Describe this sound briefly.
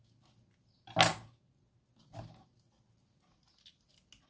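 Raw chicken wings being cut apart with a kitchen knife on a wooden cutting board: scattered sharp knocks of the blade and wings against the board, a few much louder than the rest, between quieter sounds of wet meat being handled.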